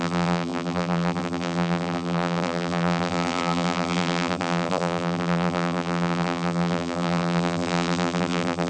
This is a recording made at the Manchester Piccadilly bus station. It was a chilling afternoon, yet, very busy as usual.
Manchester, Greater Manchester, UK, 16 September 2010